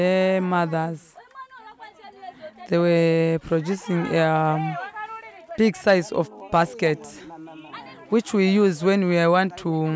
together with Donor Ncube, we talk to Notani Munkuli, an experienced weaver from Bunsiwa. Zubo Trust had sent her and five women from other wards for further training to Lupane Women Centre; now she's passing on her skills; Notani knows a lot about the practice of weaving in this area; what can she tell us about the history of the craft....?
26 October 2018, ~13:00